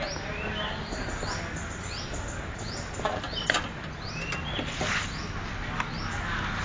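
A small bird chirping over and over in short, high, falling notes, about two a second, over a low steady background hum. A few sharp metallic clicks about three and a half seconds in as the soup pot is handled.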